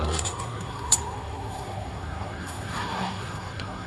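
Distant emergency-vehicle siren over low city traffic rumble: a long falling tone, then a rapid rising-and-falling wail in the last two seconds.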